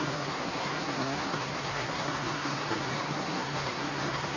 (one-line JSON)
{"title": "Gutsbezirk Reinhardswald, Deutschland - Steinköhlerpfad Mühlbach 02", "date": "2012-06-05 16:48:00", "latitude": "51.42", "longitude": "9.57", "altitude": "289", "timezone": "Europe/Berlin"}